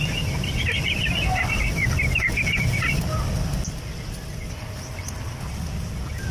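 A bird chirping in a quick run of short, high notes for about three seconds, then stopping, over a low steady background rumble.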